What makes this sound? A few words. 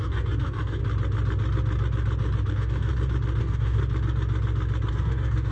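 diesel engine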